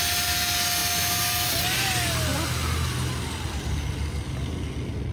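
Angle grinder's cutting disc slicing through a sheet-metal strip: a steady high whine over a harsh hiss. About one and a half seconds in, the grinder is switched off and the whine falls away as the disc spins down.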